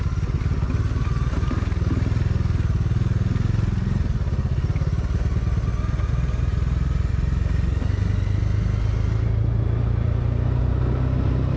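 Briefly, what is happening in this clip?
A vehicle engine running on the move, its pitch rising and falling gently, over a loud steady low rumble.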